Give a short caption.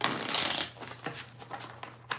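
A tarot card deck being shuffled by hand: stretches of cards sliding against one another, broken by sharp clicks, over a faint steady low hum.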